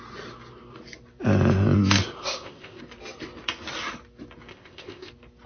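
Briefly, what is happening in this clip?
Scattered small clicks and taps from carving bits and a rotary carving handpiece being handled.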